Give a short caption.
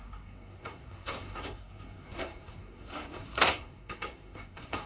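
Plastic-framed mesh air filter being slid and pressed back into a split-type air conditioner's indoor unit: a run of light plastic clicks and scrapes.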